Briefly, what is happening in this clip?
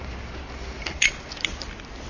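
Cigarette lighter being flicked.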